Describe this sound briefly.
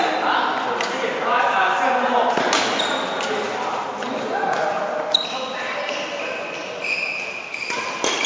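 Badminton doubles rally: rackets striking the shuttlecock in repeated sharp cracks, with short high squeaks of court shoes on the mat and background voices in a large echoing hall.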